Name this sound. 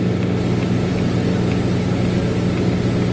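machine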